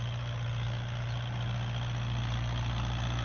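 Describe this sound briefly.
Tractor's diesel engine running steadily under load as it pulls a disc harrow through ploughed soil.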